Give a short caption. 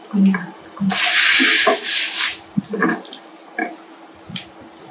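Baby macaque chewing and sucking on a bulb of jackfruit: faint, scattered wet mouth clicks and smacks.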